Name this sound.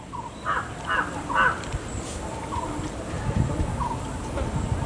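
crow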